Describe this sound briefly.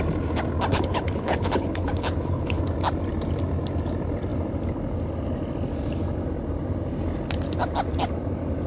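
A small engine running steadily, with scattered clicks and knocks of gear being handled over it.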